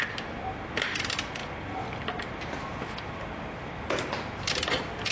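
A 24 mm extended socket on a steel extension bar clinking against the gearbox fill plug, with two short runs of rapid ratchet clicking, about a second in and again near the end.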